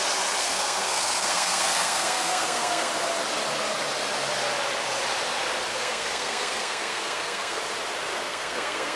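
Steady outdoor rushing noise, with a faint falling whine from about one and a half to four and a half seconds in.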